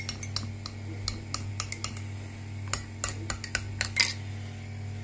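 Dishes, glasses and cutlery being handled: a string of light, irregular clinks and taps.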